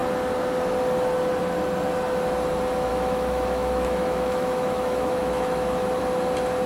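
Steady electrical hum with two constant pitched tones from the CNC mill's energised axis motors and drives, the table holding still between incremental jog moves. A faint low rumble comes in about two and a half seconds in and fades a couple of seconds later.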